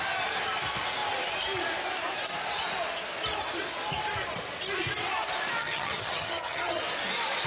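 Arena crowd murmuring while a basketball is dribbled on a hardwood court, with repeated bounces and short sneaker squeaks from the players.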